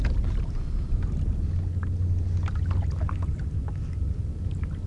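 Water lapping against a Hobie kayak's hull on choppy water: a steady low rumble with faint, scattered small ticks and slaps.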